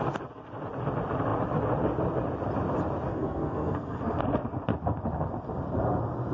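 Thunderstorm: heavy rain pouring with a steady low rumble of thunder underneath, dipping briefly just under half a second in. A couple of sharp taps come past the middle.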